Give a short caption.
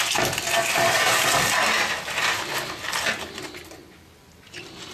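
French fries being scooped off a paper-lined baking tray onto a plate with a plastic spoon.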